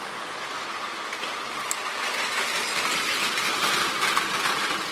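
Battery-powered Plarail toy train running on plastic track, its geared motor whirring and wheels rattling over the track joints. It grows louder as the train passes close, loudest around four seconds in.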